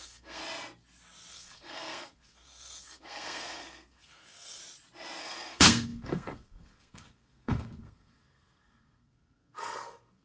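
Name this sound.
balloon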